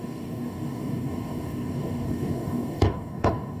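Two sharp booms about half a second apart near the end, over a low steady rumble: the double sonic boom of Space Shuttle Endeavour descending to land.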